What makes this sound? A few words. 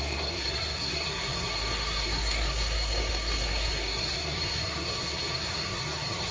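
machine hum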